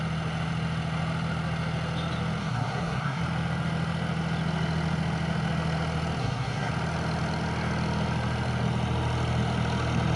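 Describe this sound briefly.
John Deere 5050 tractor's three-cylinder diesel engine running steadily under load as it drives a rear-mounted rotavator through the field.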